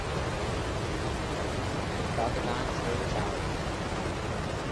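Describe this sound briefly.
Falcon 9 rocket lifting off, its nine Merlin engines making a loud, steady rushing rumble as it climbs.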